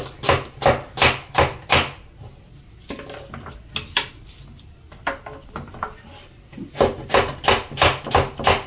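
Crinkle-cut potato cutter chopping through a potato onto a wooden cutting board: sharp knocks about three a second in a run over the first two seconds, a few weaker ones in a quieter middle stretch, and another quick run near the end.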